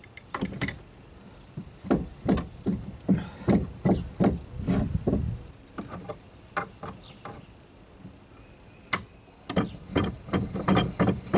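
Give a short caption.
Clamps being set and tightened on a new plywood boat transom board bedded in thickened resin: scattered knocks and metal clatter against the wood.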